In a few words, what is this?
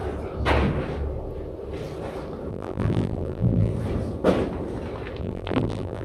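knocks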